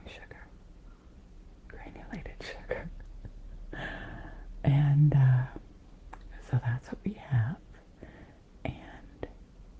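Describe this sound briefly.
A woman whispering in short phrases with pauses between them.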